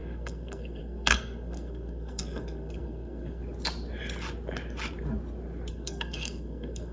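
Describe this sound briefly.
Plastic chopsticks clicking and scraping against a plastic candy tray as gummy candies stuck in its wells are pried out, light scattered clicks over quiet room tone.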